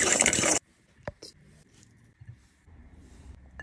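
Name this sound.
walnuts in bowl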